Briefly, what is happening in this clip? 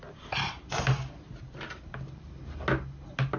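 Scattered light taps and clicks of plastic Play-Doh moulds and tools handled on a tabletop.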